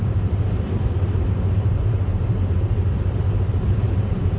Hyundai I40 1.7 CRDI Fahrt
This is a highway drive with my Hyundai I40 1.7 CRDI getting off the highway stopping at a gass station, getting out of the vehicle and back in. Have fun with it!